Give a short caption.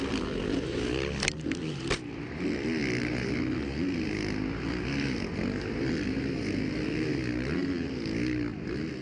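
Motocross bike engine revving hard and easing off over and over, its pitch rising and falling with the throttle, heard from on the bike itself.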